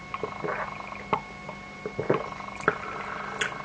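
A man sipping beer from a glass and swallowing: a few faint gulps and mouth clicks at irregular intervals.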